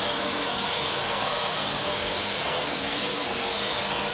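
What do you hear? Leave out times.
Vacuum cleaner running steadily, its hose nozzle held over a duck's feathers: a constant rushing hiss over a steady hum.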